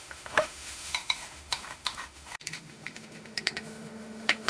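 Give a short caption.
A utensil stirring and scraping in a mixing bowl over a steady hiss.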